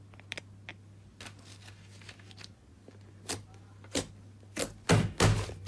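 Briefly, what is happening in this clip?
Slime being squeezed and stretched by hand, crackling and popping as air pockets burst.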